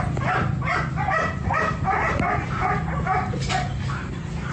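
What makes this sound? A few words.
dog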